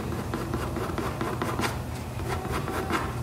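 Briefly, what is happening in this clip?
Pen nib scratching on paper in many short, quick strokes, faint over a low steady hum.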